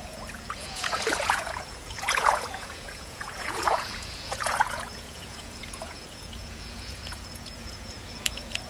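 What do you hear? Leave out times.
Short bursts of water splashing and dripping as small fish are pulled from a shallow pond on hook and line. Under them run a low open-air rumble and a faint high pulsing trill.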